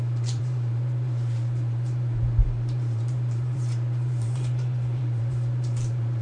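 Steady low hum, with faint rustles and ticks of a trading card being handled and slid into a clear plastic sleeve. A soft thump comes about two seconds in.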